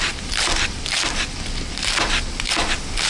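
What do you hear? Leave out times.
A chef's knife chops cucumbers and green onions on a bamboo cutting board in quick, irregular knocks.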